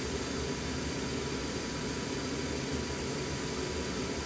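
Steady machinery drone: a low hum under an even hiss, with a faint thin whine.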